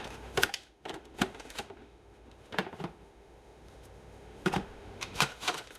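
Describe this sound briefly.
Cuisinart food processor chopping shredded cabbage, its motor run in short pulses, with sharp plastic clicks and knocks from the bowl and lid between.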